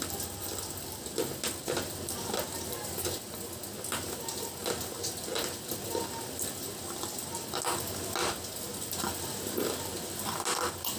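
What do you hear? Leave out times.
Close-miked crunching and chewing of dry white chips and crumbly powder.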